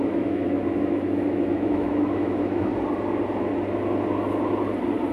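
Steady road and engine noise inside a car's cabin while cruising on a motorway: an even, unchanging low drone.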